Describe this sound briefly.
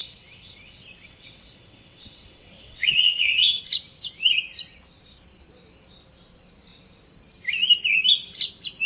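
Olive thrush singing.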